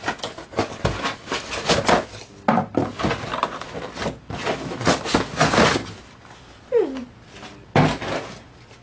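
Cardboard box and plastic packaging being torn open and handled: an irregular run of crackles and rustles, with a short falling squeak about six and a half seconds in.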